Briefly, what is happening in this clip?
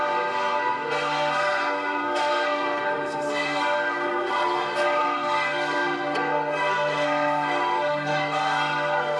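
Church bells pealing, many strikes overlapping into a continuous ringing.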